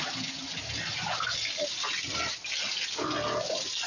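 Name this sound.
hose spray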